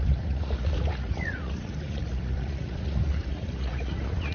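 Low rumble of wind on the microphone with sea water washing against shoreline rocks. A short whistle falls in pitch about one and a half seconds in, and a brief wavering high call comes near the end.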